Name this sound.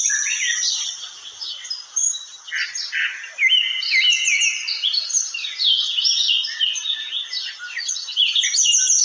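birds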